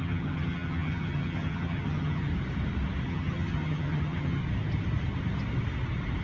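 Steady low rumble of motor-vehicle noise with no distinct events.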